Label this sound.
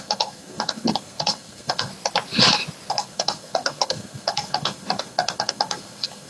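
computer mouse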